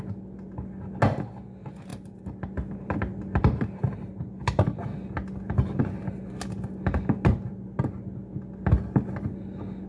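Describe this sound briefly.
Can-opener blade of a cheap multi-tool punching small bites one after another around the lid of a food can.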